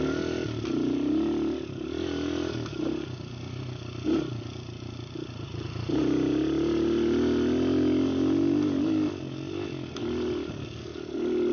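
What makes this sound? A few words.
dirt bike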